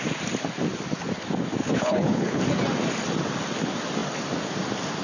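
Small surf breaking and washing up over shallow water at the shoreline, with wind buffeting the microphone in irregular gusts.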